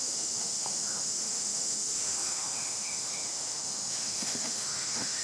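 Steady high-pitched drone of insects, with scattered faint chirps and a quick run of four or five short falling chirps about two and a half seconds in.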